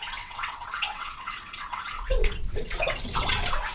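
Water and loose jelly sloshing and splashing in a bathtub as a head is dunked into the Jell-O bath, with many small wet crackles and a louder, fuller stretch from about two seconds in.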